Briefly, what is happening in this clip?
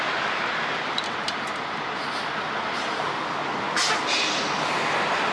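Semi-trucks rolling past at low speed: diesel engines running and tyres on the road.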